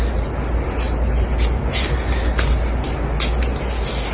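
Paper being picked and peeled by hand off a thin, soft-wood cigar box panel: scattered small crackles and scratches. A steady low hum sits underneath.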